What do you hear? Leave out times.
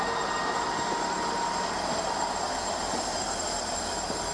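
Class 158 and Class 159 diesel multiple units pulling out and passing close by, their underfloor diesel engines running under power with steady wheel and engine noise.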